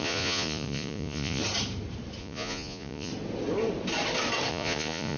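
Long-handled metal ladle scraping and clinking against a metal wok while stirring a thick chicken and vegetable stew, in short bursts near the start, about one and a half seconds in, and around four seconds in.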